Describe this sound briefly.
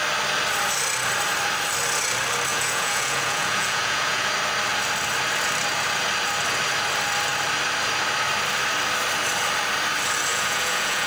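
Belt-driven wood lathe running while a hand-held chisel cuts into the spinning wooden spindle: a steady scraping, shaving noise over the machine's even whine.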